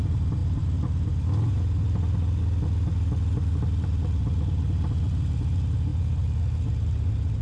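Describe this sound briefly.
Harley-Davidson Sportster Forty-Eight's air-cooled 1200 cc V-twin running through a Two Brothers Racing 2-into-1 exhaust while riding.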